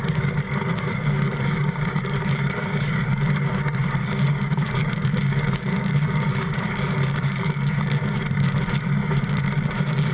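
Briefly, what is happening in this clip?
DN iceboat running fast over the ice: a steady, loud roar of the runners on the ice mixed with rushing wind, picked up by a camera mounted on the hull.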